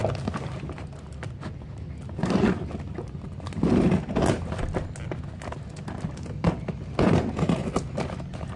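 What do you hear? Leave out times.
Plastic courier mailer and its packing tape being handled and torn open by hand: a string of irregular crinkles and sharp rips.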